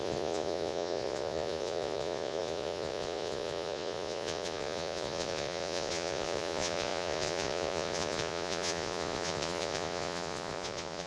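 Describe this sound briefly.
O scale model diesel train, a Chesapeake & Ohio EMD F7 A-B set with a GP9, running past: a steady hum of motors and wheels on the track, with wheels clicking over rail joints.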